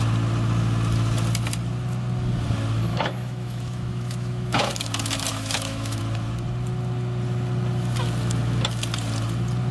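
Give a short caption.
Kubota mini excavator's diesel engine running steadily, its pitch shifting slightly, as the bucket pushes into a pile of dry brush and branches.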